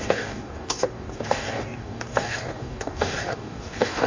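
Chef's knife slicing through a thick ribeye steak on a wooden cutting board, with the blade and a carving fork clicking and scraping against the board in a run of sharp, irregular taps, two or three a second.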